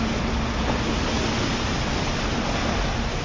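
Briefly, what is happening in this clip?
Steady wash of small lake waves against the shore, mixed with wind on the microphone.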